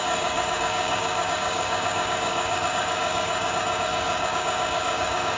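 Gauge 1 live steam locomotive standing at rest: a steady, even hiss with faint steady tones in it.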